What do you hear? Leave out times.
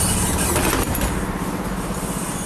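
Electric trolleybus slowing to a stop, heard from inside the cabin.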